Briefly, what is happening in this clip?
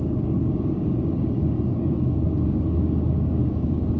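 Steady low rumble inside the cabin of a Boeing 737-800 in climb: its CFM56-7B turbofan engines and the airflow over the fuselage, heard from a window seat over the wing.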